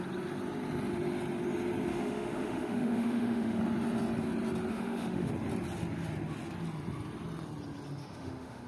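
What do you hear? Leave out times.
Isuzu Elf HD dump truck's diesel engine, fitted with an aftermarket 'wolf' exhaust, running and revving as the loaded truck drives and manoeuvres.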